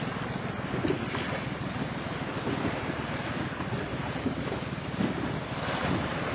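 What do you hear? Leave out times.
Wind buffeting the microphone and sea water rushing and splashing past a small boat under way, a steady noisy rush with small irregular gusts.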